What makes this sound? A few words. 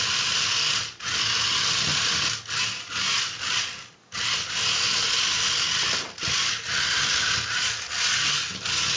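gear motor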